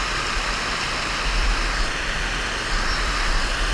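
Steady rushing of a rocky hill burn over stones, with a low wind rumble on the microphone.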